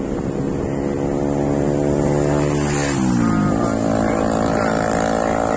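Vehicle engine accelerating, its pitch rising steadily, then dropping sharply about three seconds in, as at a gear change, before running steadily. Wind rushes underneath.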